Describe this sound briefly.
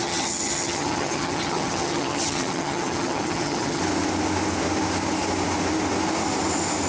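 MTR M-Train electric multiple unit heard from inside a passenger car while running: a loud, steady rumble of wheels on rail.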